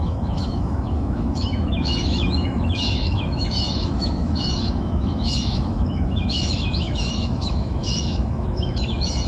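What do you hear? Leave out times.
Several small birds chirping in quick, repeated bursts throughout, over a steady low background rumble.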